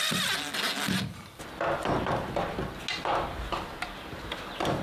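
Cordless drill whining briefly as it drives a screw, stopping about half a second in. Then a string of separate knocks and clunks as someone climbs a fiberglass step ladder.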